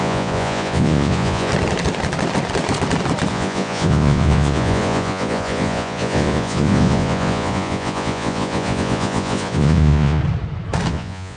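A ground-level firework battery (batteria alla Bolognese) firing a dense, rapid string of firecracker bangs, with heavier booms about every three seconds. It dies away near the end.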